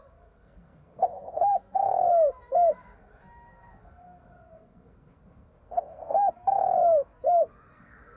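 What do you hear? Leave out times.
Spotted dove (cu gáy) lure bird cooing: a phrase of three or four coos.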